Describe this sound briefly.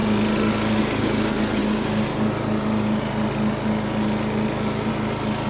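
Riding lawn mower's small engine running steadily at an even pitch as the mower drives across the lawn.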